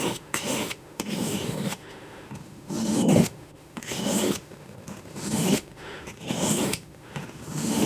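Pocket knife blade being stroked across an oiled sharpening stone: a faint rasping swipe roughly once a second, each pass drawn from the base of the blade out to the tip.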